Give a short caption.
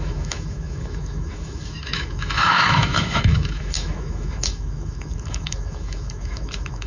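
Knife cutting and breaking apart wild honeycomb: quiet, scattered crunches and clicks.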